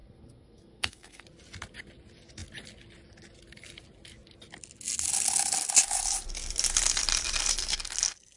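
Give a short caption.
A knife cutting bars of soap.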